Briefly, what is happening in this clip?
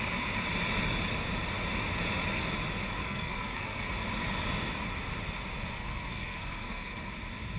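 Steady rush of wind and engine noise inside a C-17's cargo hold through the open paratroop door in flight.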